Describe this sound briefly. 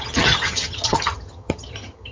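Water running from a bathroom sink tap, with irregular splashing as hands scoop water onto the face to rinse off a clay face mask.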